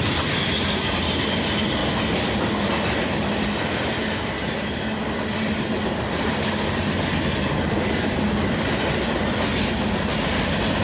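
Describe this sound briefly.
Loaded grain train of covered hopper cars rolling past at speed: a steady heavy rumble with the clickety-clack of wheels over the rail joints.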